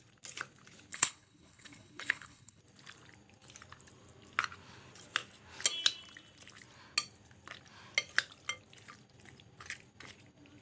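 A metal spoon clinking and scraping against a bowl while mixing raw chicken gizzards and livers with spice pastes: irregular sharp clicks, a few every second. It cuts off suddenly near the end.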